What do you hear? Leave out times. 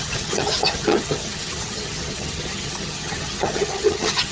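Chef's knife cutting through a grilled steak on a cutting board.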